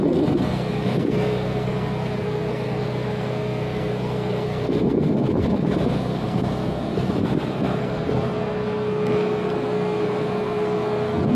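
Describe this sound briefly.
Ferrari 458 Italia's mid-mounted 4.5-litre V8 idling steadily, with a few short louder bursts over it.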